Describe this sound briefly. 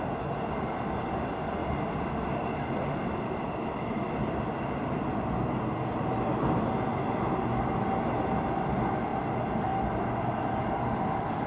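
Airport Railroad Express electric train running at speed, heard from on board: a steady rumble and rush of wheels on rail with a steady mid-pitched whine over it.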